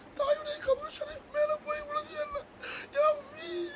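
A man's voice weeping as he recites, in short high-pitched, wavering phrases broken by sobs.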